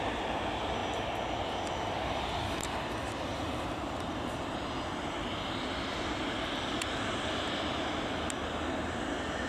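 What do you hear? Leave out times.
Cessna 680A Citation Latitude business jet's twin turbofan engines running at low taxi power.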